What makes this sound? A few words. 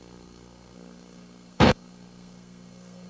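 hum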